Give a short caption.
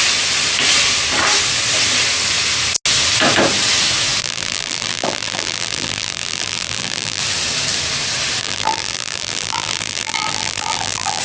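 Cauliflower and egg frying in an earthenware pot, with a steady sizzle.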